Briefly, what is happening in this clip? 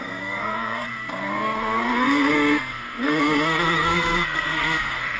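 Dirt bike engine revving and changing pitch as it is ridden, rising through the gears with the throttle opened and closed.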